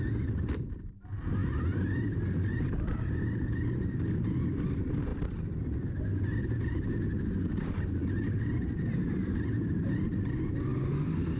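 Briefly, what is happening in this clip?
Small electric motor and gears of a cheap Yamaha YXZ toy RC car whining, the pitch rising and falling as it speeds up and slows. Under the whine is a loud rumble of its wheels rolling over a hardwood floor, heard close up from a camera riding on the car. The sound drops out briefly a few times.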